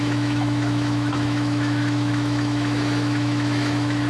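A steady low electrical hum over faint hiss, with a couple of tiny faint ticks.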